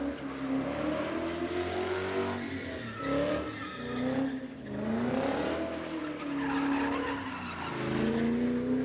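A sedan doing donuts on a wet road: the engine revs rise and fall several times as the driven wheels spin, with tyre skid noise throughout.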